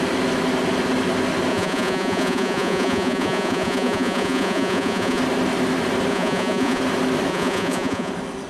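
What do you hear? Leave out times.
1994 Oasis D-30L dehumidifier switched on with a click.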